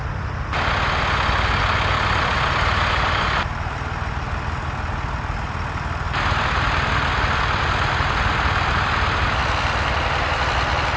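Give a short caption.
Tractor engines running steadily while ploughing, in several short clips that cut in and out abruptly. A hiss over the low engine hum is louder in some clips than in others.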